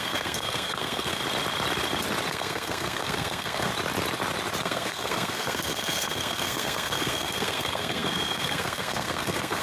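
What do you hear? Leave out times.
Heavy rain falling steadily, with many close individual drop hits.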